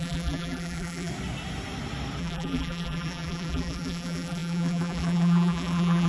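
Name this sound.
jet airliner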